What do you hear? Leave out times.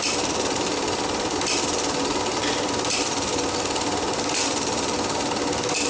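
Cine film projector running.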